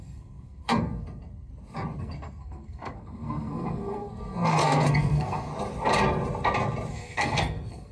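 Metal clicks and clanks from a John Deere combine's folding access ladder being unlatched and swung down, with a sharp click about half a second in and the loudest clatter, including a short low creak, about halfway through.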